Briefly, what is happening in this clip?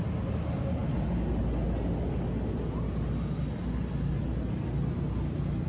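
Steady low background noise outdoors, with a few faint short rising chirps.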